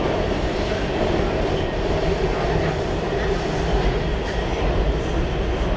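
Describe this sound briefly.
Washington Metro railcar in motion, heard from inside the car: a steady, loud rumble of the wheels running on the rails.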